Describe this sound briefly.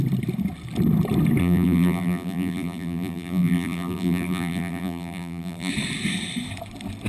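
Underwater sound on a scuba dive.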